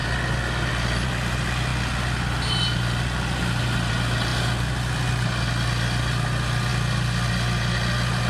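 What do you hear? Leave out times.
Komatsu D20A crawler bulldozer's diesel engine running steadily with a constant low hum as the dozer pushes wet soil.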